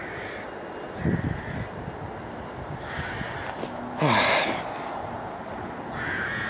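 A crow cawing several times, harsh calls about half a second each, the loudest one about four seconds in, over steady background traffic noise.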